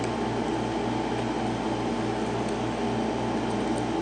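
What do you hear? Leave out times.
Steady low mechanical hum of room background noise with a slight even pulse, and a few faint light clicks of metal tweezers against small lock parts.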